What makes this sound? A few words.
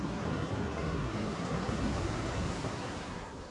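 ocean surf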